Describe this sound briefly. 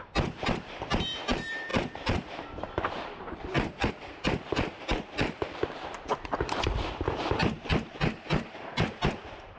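Competition pistol firing in fast strings of shots, with short pauses between strings, one of them for a magazine change.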